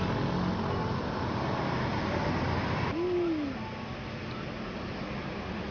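Steady rush of roadside traffic noise on a phone microphone, which cuts about three seconds in to a quieter background murmur with one short rising-and-falling tone.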